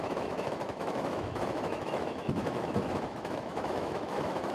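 Strings of firecrackers going off in a dense, continuous crackle of rapid pops, with a few heavier bangs about halfway through.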